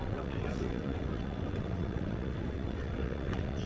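Railway station ambience: a steady low rumble with the indistinct chatter of people nearby.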